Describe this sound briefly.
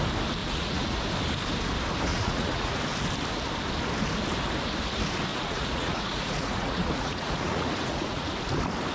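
Rushing, splashing water of a river swollen by high water around a packraft, with wind buffeting the microphone.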